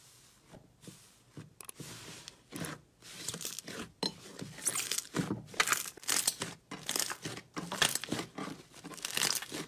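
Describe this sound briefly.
Slime kneaded and squeezed by hand, making a dense, irregular run of crackling pops.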